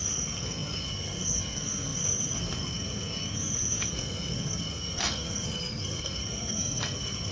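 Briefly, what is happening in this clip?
Stovetop tea kettle whistling at the boil.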